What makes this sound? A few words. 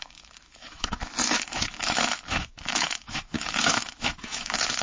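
slime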